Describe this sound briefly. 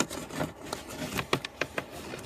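Irregular plastic scraping, rubbing and clicking as a cabin air filter is worked into its housing behind the glove box.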